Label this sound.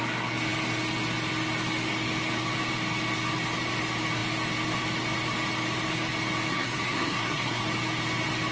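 flow bench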